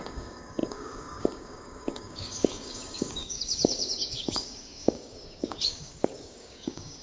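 Footsteps at a steady walking pace, with small birds chirping from about two seconds in.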